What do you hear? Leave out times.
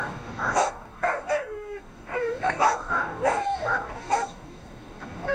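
Dogs barking in rapid, repeated short barks, with recurring stretches of higher, wavering yelps and whines mixed in.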